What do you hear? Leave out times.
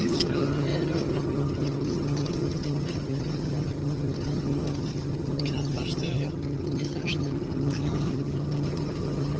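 Steady low rumble of a car's engine and road noise, heard from inside the cabin, with faint indistinct voices now and then.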